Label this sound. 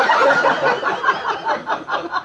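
audience laughter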